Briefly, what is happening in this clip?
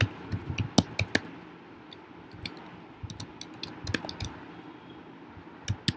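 Typing on a computer keyboard.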